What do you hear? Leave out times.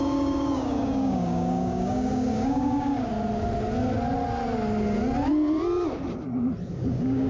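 FPV quadcopter's brushless motors and propellers, heard from the onboard camera.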